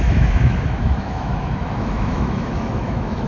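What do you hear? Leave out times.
Distant diesel-hauled freight train approaching, a steady low rumble of locomotives and wheels on the rail.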